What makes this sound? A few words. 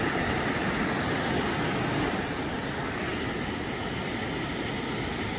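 waterfall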